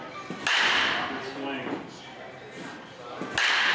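Baseball bat striking pitched balls twice, about three seconds apart, each a sharp crack followed by a short ring.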